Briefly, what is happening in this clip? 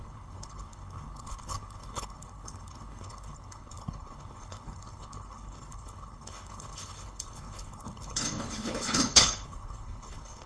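Pieces of yogurt-and-flour dough frying in hot oil, with faint, scattered crackling.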